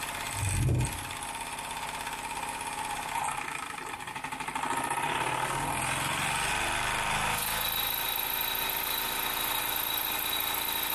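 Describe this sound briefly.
Wilesco D20 toy steam engine running steadily, with a continuous mechanical hum and a few light knocks.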